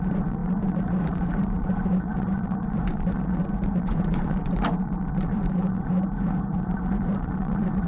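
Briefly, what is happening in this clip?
Steady, loud rumble of a Triban RC520 road bike rolling along a gravel towpath: tyre noise and frame vibration picked up by a handlebar-mounted camera, with a constant low hum.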